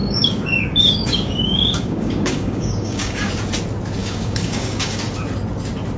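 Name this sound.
magpie-robin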